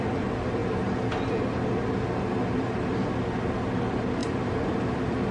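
Steady mechanical hum of restaurant kitchen equipment, with a couple of faint light clicks.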